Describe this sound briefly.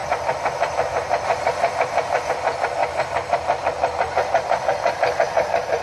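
Two Chicago Electric belt sanders running steadily, wet-sanding the cut rims of glass bottles held against their belts.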